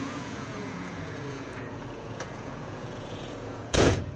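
Caterpillar 950 wheel loader's diesel engine running, heard from inside the cab, its pitch rising and falling as it works. About four seconds in there is one loud, sudden thump as the machine jolts.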